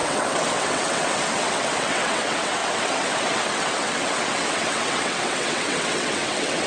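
Ocean surf breaking on a beach: a steady, unbroken rush of waves that fills the whole sound.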